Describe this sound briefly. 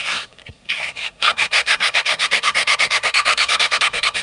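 Plastic model-kit wall section sanded on 220-grit sandpaper, rubbed back and forth in quick, loud strokes.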